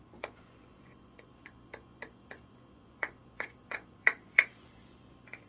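A small plastic jar of loose setting powder being handled and closed, its lid and jar giving about a dozen sharp clicks and taps, the loudest five in a quick run in the middle.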